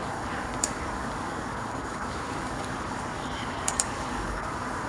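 Four sharp clicks from a laptop being operated, two of them close together near the middle, over a faint steady hiss.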